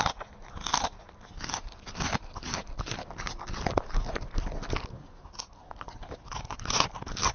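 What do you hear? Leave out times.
A corgi chewing and crunching hand-fed horse mackerel.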